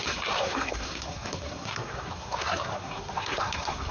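Shallow water sloshing and splashing with small irregular splashes and trickles, stirred by someone moving in it.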